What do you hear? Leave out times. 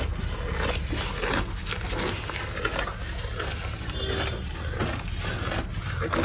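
Cattle chewing and tearing fresh green grass: steady rasping and crunching with many small crackles.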